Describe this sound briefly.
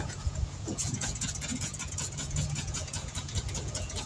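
A hand spray bottle squirting many quick spritzes onto a motorcycle wheel rim.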